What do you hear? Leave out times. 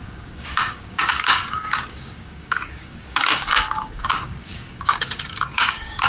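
Irregular plastic clicks, taps and rattles from a toy RC car's body and battery compartment being handled.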